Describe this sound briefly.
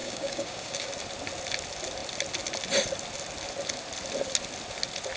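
Underwater ambience picked up by a camera below the surface: a steady muffled hiss with scattered sharp clicks.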